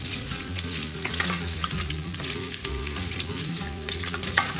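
Sliced sausages and chopped bacon sizzling in a hot frying pan, with scattered sharp crackles, while a wooden spatula stirs and scrapes them around the pan.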